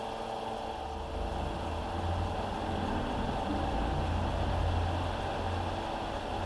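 Electric fan running with a steady hum, and a low rumble that swells about half a second in and stays loud through the middle.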